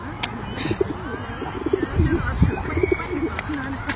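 Pigeons cooing: low, wavering calls repeated throughout, with fainter higher chirps of small birds behind them.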